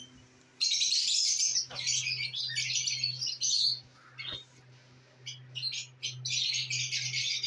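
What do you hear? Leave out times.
A flock of caged lovebirds chattering.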